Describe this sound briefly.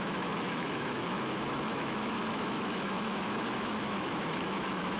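Onboard sound of a Tamiya Wild Willy 2 radio-control truck driving. Its electric motor and gears whine at a pitch that rises and falls with the throttle, over a steady noise of tyres rolling on paving and gravel.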